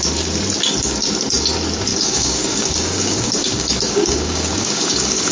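Coconut-and-panko-breaded lobster chunks frying in a pan of hot oil: a steady sizzle with constant irregular crackling pops as pieces are added.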